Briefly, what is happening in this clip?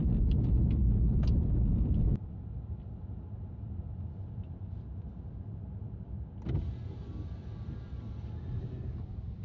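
Ford F-150 pickup driving on a gravel road, heard from inside the cab: a loud low rumble of tyres and engine with stones ticking now and then.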